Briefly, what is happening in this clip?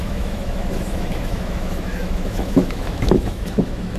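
Manual wheelchair being brought up the metal side-loading ramp into an E7 taxi, with irregular knocks and clatter as it goes, over a steady low vehicle hum.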